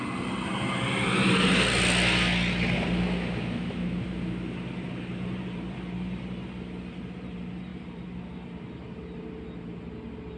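Mitsubishi pickup truck driving past close by: tyre and engine noise swells to a peak about one and a half seconds in and then gives way to a steady low engine hum that slowly fades.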